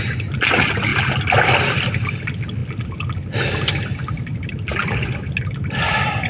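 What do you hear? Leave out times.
Irregular splashing and sloshing of water as a man wades chest-deep and feels for fish by hand.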